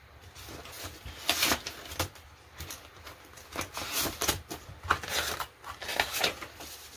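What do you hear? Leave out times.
Paper banknotes rustling and flicking as bills are counted and sorted by hand, in short irregular handling sounds.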